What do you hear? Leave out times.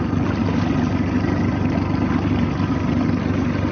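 Boat motor running steadily at trolling speed.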